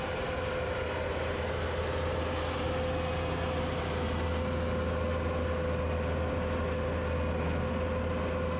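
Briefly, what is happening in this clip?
Bobcat T300 compact track loader's diesel engine running steadily with a high whine above the engine hum.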